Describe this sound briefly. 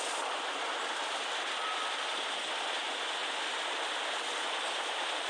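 Steady rushing of water: the River Avon pouring over the weir just below Pulteney Bridge.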